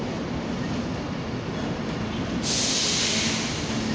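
Avanti West Coast Class 390 Pendolino electric train passing over the station tracks, a steady rumble with a faint hum. A loud burst of high hiss starts about two and a half seconds in and stops about a second later.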